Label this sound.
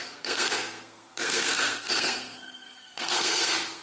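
router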